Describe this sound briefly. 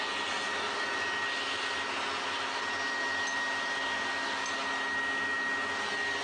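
Hoover Junior U1012 upright vacuum cleaner running steadily on its hose tools, its brush belt lifted off the spindle: a motor hum under a constant high whine, the lower notes wavering slightly as the tool is worked.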